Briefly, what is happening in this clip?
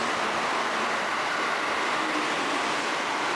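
Electric commuter train running past close along a station platform at speed: a loud, steady rushing noise of the train going by.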